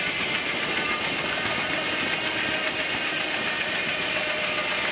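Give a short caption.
Circular sawmill blade cutting through a log, a loud, steady, high-pitched whine with the rattle of the mill.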